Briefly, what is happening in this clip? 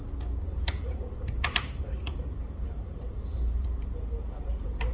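Scattered small clicks and taps of hand tools on smartphone parts during a screen-replacement teardown, about half a dozen.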